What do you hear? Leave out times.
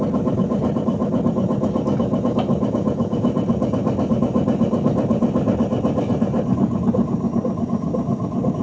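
Ricoma EM1010 multi-needle embroidery machine running a slow trace, driving the hoop around the outline of the design without stitching.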